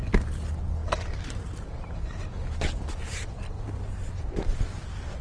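Soil and small stones being pulled back into a hole with a pickaxe and pressed down by hand: scattered scrapes and a handful of short knocks about a second apart.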